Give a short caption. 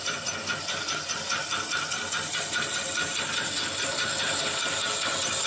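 Small corn puff extruder running: the electric motor and extrusion screw give a steady mechanical whine with a fast, even pulsing while puffed corn sticks are pushed out of the die.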